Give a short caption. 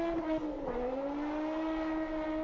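BMW performance car engine and exhaust pulling hard under load.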